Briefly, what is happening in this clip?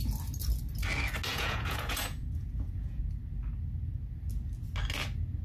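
Small handling sounds of bracelet-making: beaded bracelets and small metal charms picked up and sorted, giving scattered rustling, crinkling and light clicks in irregular clusters, over a steady low hum.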